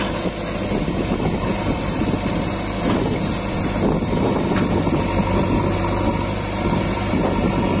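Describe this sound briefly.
Diesel engines running steadily at idle: a Swaraj 744 XM tractor standing with its trolley.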